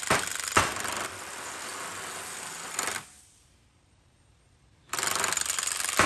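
Power tool hammering as it drives a clamshell bearing puller to pull a pinion bearing, a steady rattle with sharper knocks a few times a second. It stops about three seconds in, pauses for about two seconds, then starts again.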